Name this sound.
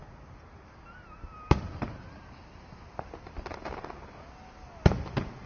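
fireworks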